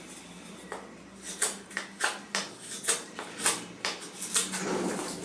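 Folding knife blade shaving a small block of wood by hand: a run of short, sharp cutting strokes, about two a second, starting about a second in.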